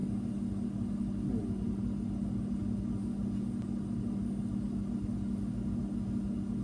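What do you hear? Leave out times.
Steady low machine hum: a few low tones held level over a faint rumble.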